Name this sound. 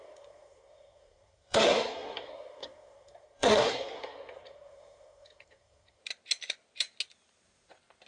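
pistol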